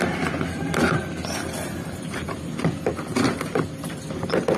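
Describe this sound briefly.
Scattered clicks and knocks of a small diaphragm pump and its fittings being handled and pressed into a plastic sprayer tank housing.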